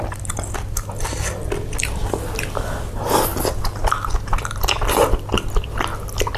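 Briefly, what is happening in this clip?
Close-miked chewing and crunching of spicy fried prawns and fish curry with rice, eaten by hand: a dense, irregular run of crunches and clicks from the mouth, over a steady low hum.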